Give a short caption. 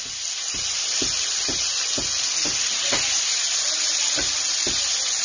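Pork pieces sizzling in hot fat in a black iron wok, turned with a perforated metal spatula.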